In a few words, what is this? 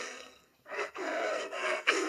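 person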